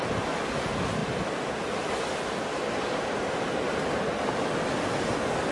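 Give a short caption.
Ocean surf: waves breaking and washing in a steady, continuous rush of noise.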